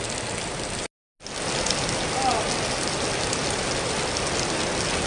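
Heavy rain pouring onto pavement and plant leaves: a steady, even hiss of falling water. The sound cuts out to silence for a moment shortly before one and a half seconds in, then comes back slightly louder.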